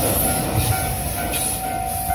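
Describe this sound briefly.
A JR Shikoku 8000 series limited-express electric train rushes past over a level crossing while the crossing bell dings steadily.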